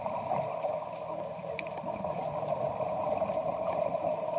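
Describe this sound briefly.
Underwater sound of scuba divers breathing through their regulators.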